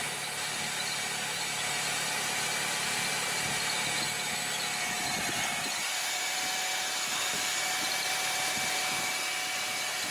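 Large corded electric drill running steadily under load, its bit boring through a steel flat bar: a continuous motor whine over the grinding of the bit cutting metal.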